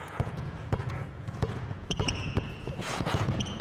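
A basketball bouncing on a hardwood gym floor: several dribbles at an uneven pace, with a crossover, a hold and a reset.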